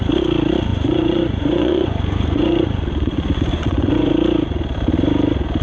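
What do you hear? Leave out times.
Dirt bike engine heard from on the bike, revving up and down as the throttle is worked along a trail.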